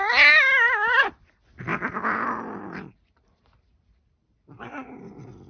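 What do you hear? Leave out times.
Domestic cat yowling under rump patting: three long, wavering calls in a row, the third shorter and higher.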